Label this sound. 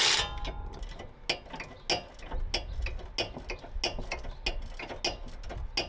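impact wrench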